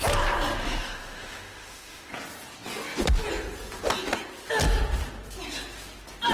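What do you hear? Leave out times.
Punches and body blows landing in a fist fight.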